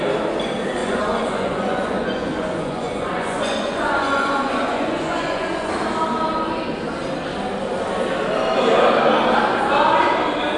ESAD.CR, Portugal - ESAD.CR - Refeitório/Casa de Banho
Record with TASCAM DR-40.
Caldas da Rainha, Portugal, 27 February